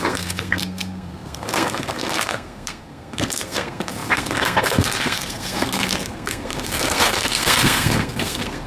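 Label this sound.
paper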